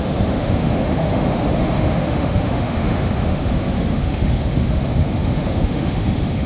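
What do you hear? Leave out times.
Large ocean surf breaking and washing up a sandy beach: a continuous rushing roar that swells and eases as successive waves come in.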